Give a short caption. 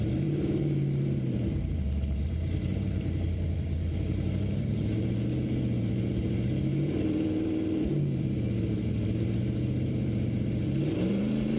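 Twin-turbo Toyota 1UZ V8 heard from inside the car's cabin, running with a lumpy idle and revved up and down again and again.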